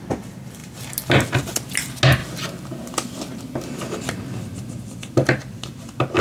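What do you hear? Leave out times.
Tarot cards being handled on a tabletop: scattered light taps, slides and clicks.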